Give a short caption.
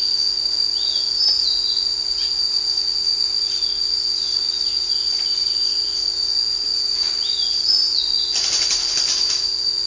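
Insects keeping up a steady, high-pitched drone, with short faint chirps now and then.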